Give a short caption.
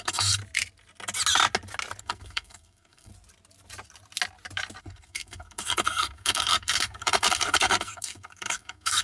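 Woodworking at a bench: short runs of a cordless power tool, one sliding down in pitch, among knocks and scrapes of wooden battens handled and laid on the workbench.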